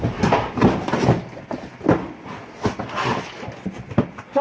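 Irregular knocks and clunks of toys and books being handled and set down while a box is unpacked.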